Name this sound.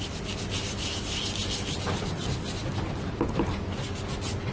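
ink dauber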